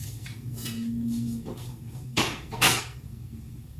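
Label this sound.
footsteps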